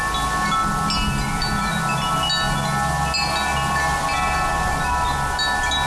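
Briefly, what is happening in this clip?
Wind chimes ringing continuously, many overlapping metallic tones struck again and again. Underneath is a low wind rumble that swells and eases in gusts.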